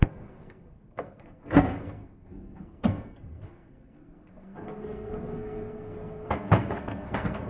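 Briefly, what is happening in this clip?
Hard plastic clicks and knocks as parts and panels of a Canon iR 2202 copier are fitted back and closed.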